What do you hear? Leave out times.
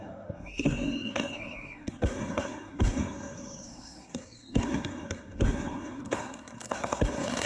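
Consumer firework cakes firing in rapid volleys of sharp pops as shots launch and break overhead.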